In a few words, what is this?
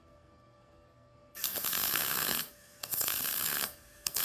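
MIG welder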